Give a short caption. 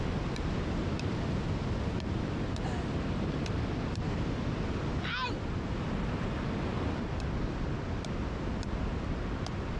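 Beach paddleball rally.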